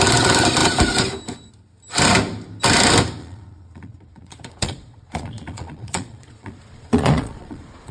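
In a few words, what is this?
cordless drill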